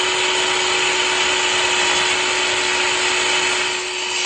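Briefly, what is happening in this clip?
Festool Kapex KS 120 EB sliding miter saw starting up with a rising whine, running at full speed, and the blade lowered through a small plastic part held against a wooden block.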